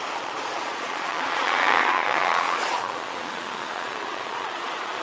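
Waves washing over a rocky shore, a steady rushing noise, with a louder rush about one and a half seconds in that ends sharply about a second later.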